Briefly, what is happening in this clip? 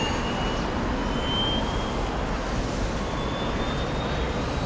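Steady city road traffic from passing cars and buses, with a strong low rumble throughout.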